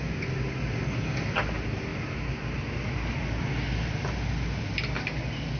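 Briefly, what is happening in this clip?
Mini excavator's diesel engine running steadily while working, with a few short clanks and knocks scattered through.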